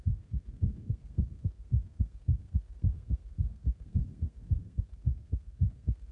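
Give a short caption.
Human heartbeat picked up close to the chest: steady, regular low thumps with nothing else over them. It is the heart after a Monster energy drink and compression, which the uploader calls a tormented heart.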